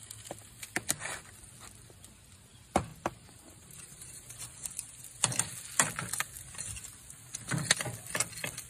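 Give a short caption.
Metal tongs clacking and scraping against a smoker's wire grate and a metal pan as smoked oxtails are picked up and moved, in irregular sharp clicks and knocks.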